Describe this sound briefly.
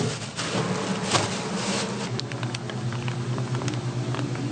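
Thin plastic bags filled with rice flour crinkling and rustling as they are knotted and set down, over a steady low electrical hum.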